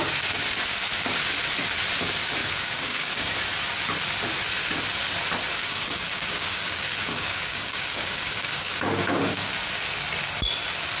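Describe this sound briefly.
Chopped okra and onion sizzling in hot oil while a wooden spatula stirs them, scraping and tapping on the pan.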